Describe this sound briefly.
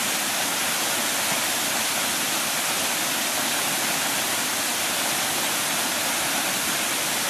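Silverband Falls, a narrow waterfall dropping down a rock face onto rocks and a pool, giving a steady rush of falling water.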